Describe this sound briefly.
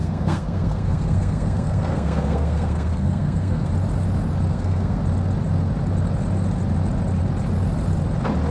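A heavy engine runs steadily at a low, even pitch.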